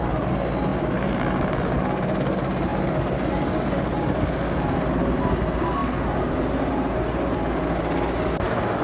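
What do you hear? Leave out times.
Indian Air Force helicopter flying low overhead, its rotors and engines making a steady low drone, over the continuous rush of floodwater pouring through a barrage.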